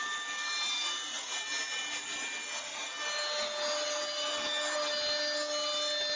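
A 2040 CNC router's spindle and bit routing grooves into a wooden door panel: a steady, loud cutting noise with a high spindle whine of several steady tones, and a lower tone joining about halfway through.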